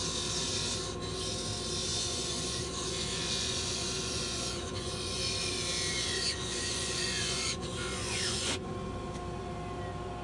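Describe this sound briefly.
A 1/8-inch parting tool cutting into spalted maple spinning on a mini lathe.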